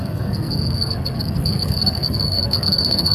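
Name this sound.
insects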